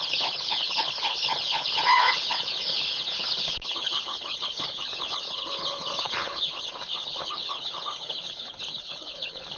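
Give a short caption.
A brooder full of young chicks peeping continuously, many high calls overlapping in a dense chorus.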